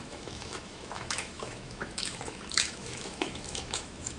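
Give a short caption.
A person eating whole fried chicken drenched in chilli sambal up close: tearing the meat by hand, biting and wet chewing, full of small irregular crackles and clicks.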